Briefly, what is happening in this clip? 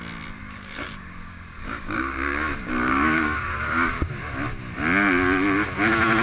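Dirt bike engine racing around a motocross track, revving up through the gears in repeated rising climbs and backing off between them.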